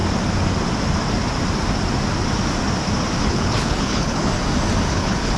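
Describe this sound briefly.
A waterfall running: a constant, even rush of falling water, heaviest in the low range, with a faint steady high-pitched hum above it.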